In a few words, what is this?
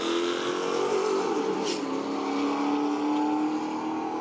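car engine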